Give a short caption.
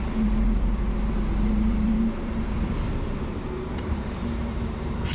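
Scania R440 truck's 13-litre straight-six diesel engine idling steadily, with a few sharp clicks and knocks as the cab door is opened and handled.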